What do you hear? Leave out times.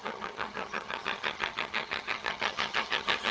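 Steam locomotive hauling a passenger train under steam, its exhaust beating in a fast, even rhythm and growing steadily louder as it approaches.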